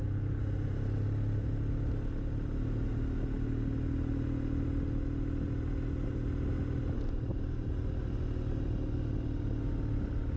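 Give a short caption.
Engine of the moving vehicle running steadily at road speed, with wind and road noise.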